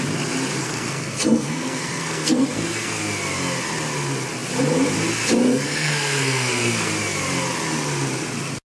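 Toyota 3S-GE Blacktop 2.0-litre twin-cam inline-four running and being revved, its pitch rising and falling, with four sharp snaps in the first six seconds. The sound cuts off abruptly near the end.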